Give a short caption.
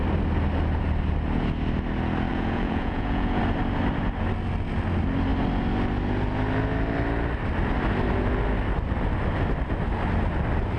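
Motorcycle engine heard from the rider's seat, its pitch climbing and dropping again and again as the rider accelerates out of bends, shifts and rolls off into the next curve.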